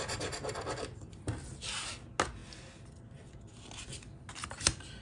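A metal coin scraping the coating off a paper scratch-off lottery ticket in quick strokes, with paper rubbing on a wooden tabletop. Two sharp clicks stand out, the louder one near the end.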